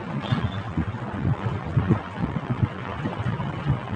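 Low, uneven rumbling background noise picked up by the microphone, with a faint hiss above it and no clear single event.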